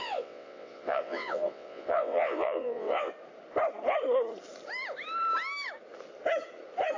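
Dogs barking and yelping in rapid bursts at a snake they are confronting. There are several short sharp barks through the middle and a run of higher, arching yelps about four and a half seconds in.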